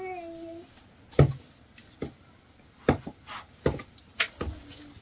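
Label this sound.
animal call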